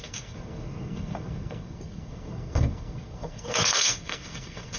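Workshop handling noises: a dull thump, then about a second later a loud, rattling clatter of hard objects knocking together, and a sharp knock near the end.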